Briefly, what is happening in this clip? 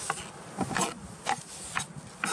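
Kitchen knife chopping tomato pulp on a wooden cutting board: quick runs of sharp taps as the blade strikes the board, broken by short pauses.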